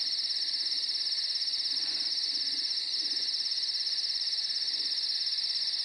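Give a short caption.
Night-time insect chorus: a loud, steady, high-pitched trilling that never lets up. A few faint, short low calls sound here and there underneath it.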